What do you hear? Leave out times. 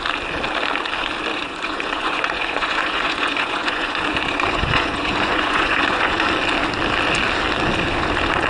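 Mountain bike rolling over a gravel dirt trail: steady tyre crunch with the rattle and clicks of the bike over the rough surface, mixed with wind rushing on the microphone.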